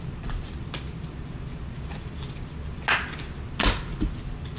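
Trading cards being handled on a table: faint light ticks, then two sharp snaps about three seconds in, less than a second apart.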